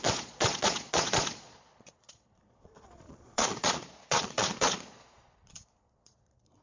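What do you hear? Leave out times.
Semi-automatic pistol fired rapidly in four quick strings of shots.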